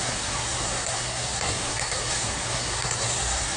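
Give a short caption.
Scattered faint clicks of a computer mouse's buttons, a dozen or so spread unevenly, some in quick pairs, over a steady low hum.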